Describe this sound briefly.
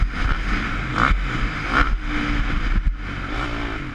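KTM 250 SX-F motocross bike's single-cylinder four-stroke engine revving hard under riding, its pitch repeatedly rising and falling through the throttle and gears, with several brief drops as the throttle is shut. Heard close up from a camera mounted on the bike.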